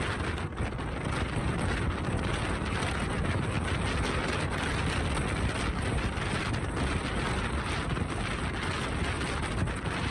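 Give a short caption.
Steady rushing wind and road noise from a moving vehicle, with wind buffeting the microphone.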